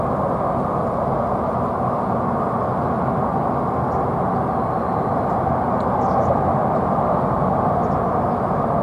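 Steady low background rumble, even throughout, with no bird calls.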